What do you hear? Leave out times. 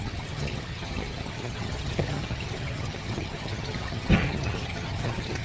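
Small fountain in a swimming pool splashing, a steady trickle of water.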